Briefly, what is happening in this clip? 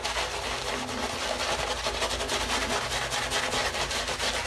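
Black badger shaving brush working lather onto the face: a faint, continuous scrubbing of bristles and lather against skin.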